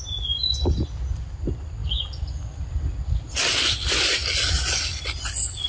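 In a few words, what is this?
bird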